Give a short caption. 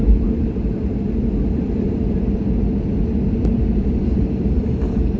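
Cabin noise inside an Airbus A320 taxiing after landing: a steady low rumble of the engines and airframe with a constant hum.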